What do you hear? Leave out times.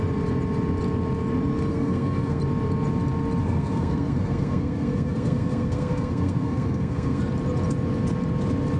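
Cabin noise of an Airbus A350-900 taxiing: its Rolls-Royce Trent XWB engines running at low taxi thrust, a steady low rumble with a few held whining tones.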